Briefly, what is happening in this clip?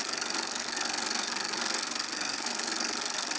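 Film projector running, a steady fast mechanical clatter with a whirr and hiss.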